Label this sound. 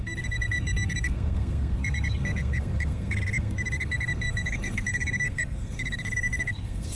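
pinpointer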